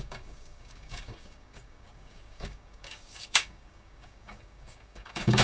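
Sliding-blade paper trimmer cutting through a strip of cardstock, a brief scratchy hiss at the start, followed by light clicks and knocks of handling the trimmer and paper: a sharp knock about three and a half seconds in and a heavier clatter just before the end.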